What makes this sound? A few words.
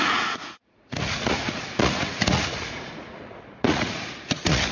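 fireworks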